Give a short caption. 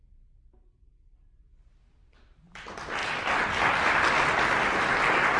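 A hushed pause.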